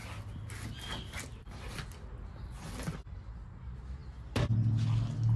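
Knife cutting and scraping through a fish fillet on cardboard as the skin is taken off. Near the end comes one sharp click, then a steady low hum.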